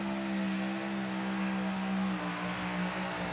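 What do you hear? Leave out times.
Supercharged engine of a 6,200 lb two-wheel-drive pulling truck running hard under load as it drags the weight-transfer sled down the track.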